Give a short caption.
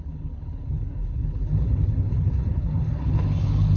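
Vintage 1938 Plymouth's flathead six-cylinder engine and road noise heard from inside the cabin as the car pulls away and picks up speed.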